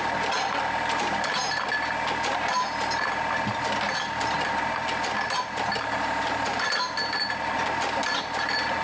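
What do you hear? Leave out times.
Cable percussive drilling rig's engine and hydraulics running steadily.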